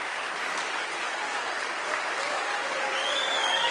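Large crowd applauding steadily in a standing ovation, with a long, high held whistle rising above the clapping near the end.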